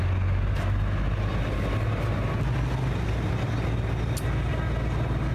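Wind buffeting the microphone: a loud, steady low rumble with a hiss over it.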